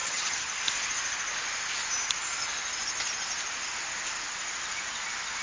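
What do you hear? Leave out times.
Steady high-pitched insect chorus, crickets or similar, over a soft even hiss.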